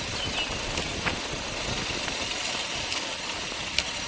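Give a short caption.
Steady wind and tyre hiss from riding a bicycle, with traffic swelling past several times.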